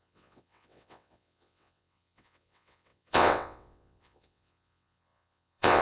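Two pistol shots about two and a half seconds apart, each sharp and loud with a short fading tail. Faint clicks and rustling come before the first shot.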